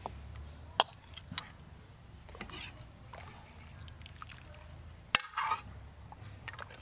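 Metal ladle scooping broth in an aluminium cooking pot, with the liquid sloshing and dripping and a few sharp clinks of metal on metal, the loudest about two-thirds of the way through.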